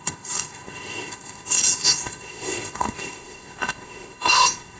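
Light metallic clicks and scrapes of a knife blade working the hot pot stand off a small tin Swiss emergency stove, then a louder ringing metal clank about four and a half seconds in as the stove parts and lid are handled.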